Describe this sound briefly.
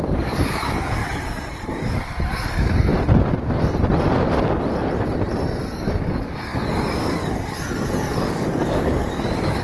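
1:8 scale RC rally car with a brushless electric motor, whining up and down in pitch as it speeds up and slows down on asphalt, with wind noise on the microphone.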